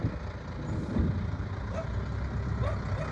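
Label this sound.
truck engine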